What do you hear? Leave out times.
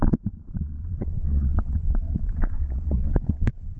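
Camera microphone submerged in lake water: a muffled low rumble with many small clicks and pops, starting suddenly a moment in.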